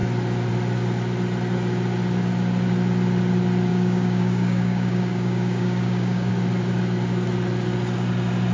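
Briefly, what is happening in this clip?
Hamilton Beach countertop microwave oven running a heating cycle, giving a steady hum.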